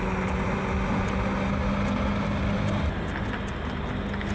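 Diesel engine of a Volvo concrete mixer truck running steadily as the truck drives slowly, a low rumble with a steady hum, easing slightly about three seconds in.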